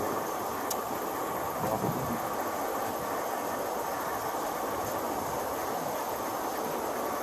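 Steady background hiss, with one sharp click about a second in and a soft knock about a second later.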